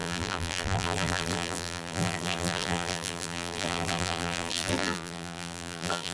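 Scattered clicks, taps and light metallic rattles as a serpentine belt is worked by hand off the pulleys of a Toyota 2.4-litre engine, the belt and fingers knocking against engine-bay parts. The louder knocks come about a second in and about five seconds in.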